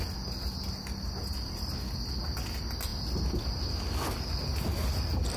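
Steady high-pitched insect chorus trilling without a break, with faint rustling and a few soft knocks as heavy firefighter turnout gear is pulled on and handled.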